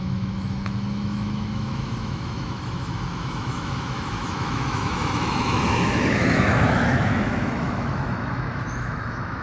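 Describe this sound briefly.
A car passing on the road beside the track.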